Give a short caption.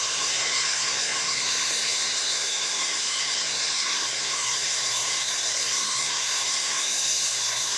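Handheld angle grinder grinding steel: a steady, harsh hiss with a constant whine underneath.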